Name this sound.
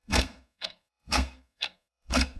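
clock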